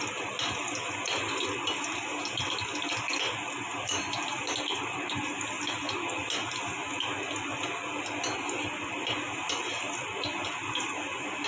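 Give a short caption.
Chopped green chillies sizzling in a little hot oil in a kadai, a steady frying hiss that eases over the stretch.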